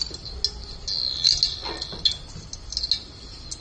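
Oil heating in a hot aluminium kadhai, giving irregular sharp ticks and small crackles with a brief faint sizzle about a second in.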